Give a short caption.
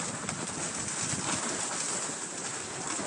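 Cross-country skis gliding down a snowy trail: a steady, scratchy hiss of the skis on snow, with many small crackles.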